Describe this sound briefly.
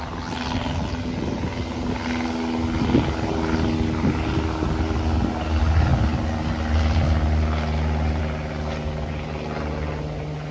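Single-engine Cessna light aircraft's piston engine and propeller droning steadily as it passes overhead.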